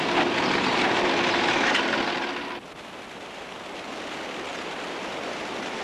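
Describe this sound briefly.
MAN bus running, with engine and road noise.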